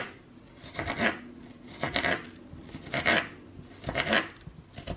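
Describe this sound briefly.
Kitchen knife chopping vegetables on a plastic cutting board.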